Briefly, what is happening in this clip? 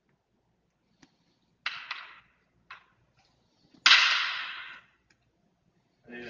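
Wooden practice canes striking each other in a cane-fighting drill.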